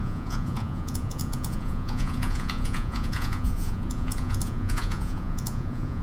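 Typing on a computer keyboard: quick, irregular key clicks.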